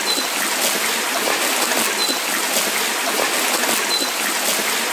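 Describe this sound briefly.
River water rushing steadily through a woodland.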